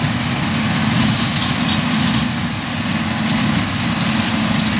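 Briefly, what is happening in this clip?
Massey Ferguson 8740S tractor's six-cylinder diesel running steadily under load while it pulls a Massey Ferguson 2270XD large square baler working through straw, the baler's machinery adding a continuous mechanical clatter.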